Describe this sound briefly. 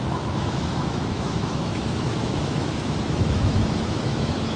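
Wind rushing and buffeting on the microphone outdoors, a steady noise with small gusts.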